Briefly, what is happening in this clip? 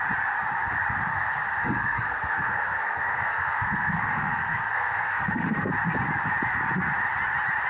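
A huge flock of snow geese calling, a dense unbroken chorus of honking, with irregular low rumbles underneath.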